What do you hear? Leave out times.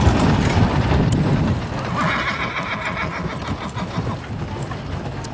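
Hooves clip-clopping as a harnessed draft team pulls a wagon.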